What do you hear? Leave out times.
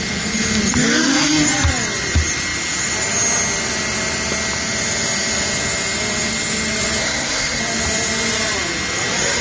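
Quadcopter drone's electric motors and propellers whining.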